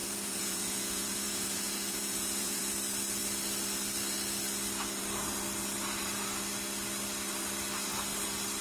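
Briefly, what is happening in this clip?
Pressure washer running steadily, its motor and pump humming under the hiss of the spray jet striking wet concrete.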